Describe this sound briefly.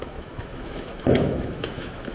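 Footsteps on the rocky floor of a cramped mine tunnel: a few separate sharp steps with a short echo.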